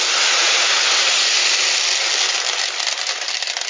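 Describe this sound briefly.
A mass of small plastic beads pouring out of a toy microwave onto a tabletop.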